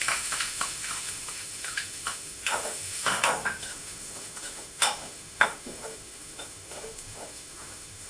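Chopped onions sizzling in hot oil in a metal kadai, loud at first and settling lower, while a metal spoon stirs them, clinking and scraping against the pan several times.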